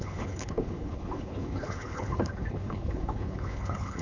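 Wind buffeting the microphone in a rainstorm, a steady low rumble, with a few small clicks and knocks.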